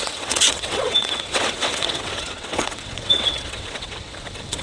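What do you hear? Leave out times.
Plastic rubbish bag crinkling and rustling as it is handled and packed onto motorcycle luggage.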